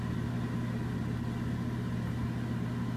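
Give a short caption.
A steady hum with a fainter, higher steady whine over it, unchanging throughout.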